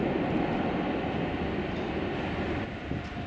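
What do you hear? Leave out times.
Four Rolls-Royce Trent 500 turbofans of an Airbus A340-600 running at taxi power as the airliner turns onto the runway.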